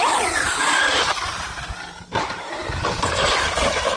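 Electric RC car running on concrete, its motor whine falling in pitch and fading as it heads up a ramp. Then, about two seconds in, one sharp thud as it lands the jump.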